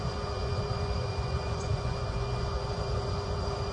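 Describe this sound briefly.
A 12-volt electric air pump runs steadily with a continuous whine as it inflates an air mattress.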